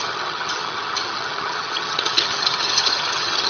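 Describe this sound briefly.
Chicken roast gravy, thick with oil, simmering in a pan over a gas flame. It gives a steady sizzling hiss.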